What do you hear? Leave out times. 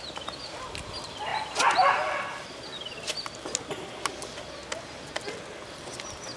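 Birds chirping over scattered sharp crackles.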